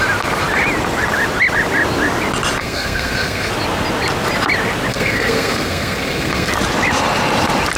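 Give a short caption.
Wild animals calling outdoors in quick runs of short, repeated high notes, with a few scattered sharp clicks.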